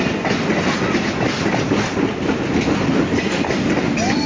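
Train cars rolling past, a steady rumble with wheels clacking over the rail joints, and a brief wheel squeal near the end.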